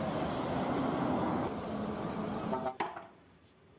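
Road traffic noise of a coach and cars driving on a city road: a steady rush of tyres and engines, with a brief horn-like tone just before it cuts off. It gives way to quiet room tone with a few faint clicks.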